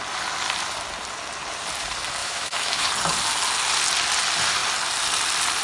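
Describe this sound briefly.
Potatoes, French beans and onions sizzling in hot oil in a nonstick pan while a silicone spatula stirs them.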